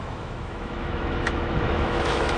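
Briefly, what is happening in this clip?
Heavy diesel truck engine of a Peterbilt car-carrier rig running at idle, a steady low rumble.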